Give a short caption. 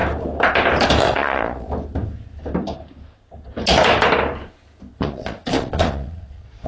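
Table football play: the hard ball being struck by the rod-mounted figures and knocking against the table, with rods clacking, heard as a run of sharp knocks and clacks in bursts.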